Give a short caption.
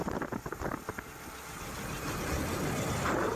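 Wind buffeting the microphone over a Bajaj CT 110X motorcycle running at road speed.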